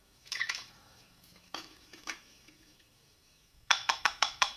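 Small plastic toy pots and pans clicking and tapping against each other and the wooden floor as they are picked up and set down: a few scattered clicks, then a quick run of about six near the end.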